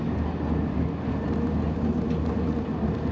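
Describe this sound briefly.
Tokaido Shinkansen Nozomi bullet train running, heard from inside the passenger car.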